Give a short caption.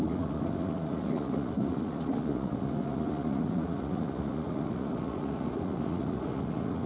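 Steady running rumble of a Class 444 electric multiple unit at speed, heard from inside the passenger saloon, with a few short louder knocks.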